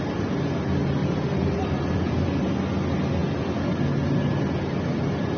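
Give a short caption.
Ring rolling machine running as it rolls a red-hot forged steel ring: a steady mechanical drone with low hums.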